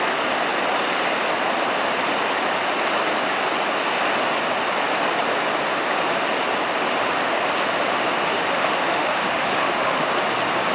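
River water rushing steadily over a shallow, rippling riffle.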